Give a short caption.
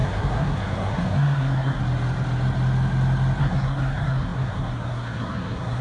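1989 Mitsubishi Pajero's engine idling steadily.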